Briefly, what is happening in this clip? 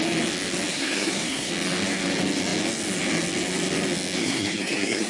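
Several modified 125cc four-stroke underbone racing motorcycles revving around the track, their engines overlapping in a steady, wavering drone.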